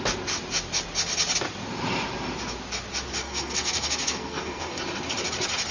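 Felt-tip marker nib rubbing on paper in quick back-and-forth colouring strokes, faint, coming in several short runs with brief pauses between them.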